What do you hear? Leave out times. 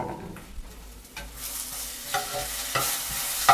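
Chopped onion frying in hot oil in a pan over a wood fire.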